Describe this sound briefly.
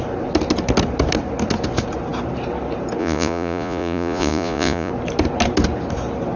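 Typing on a computer keyboard.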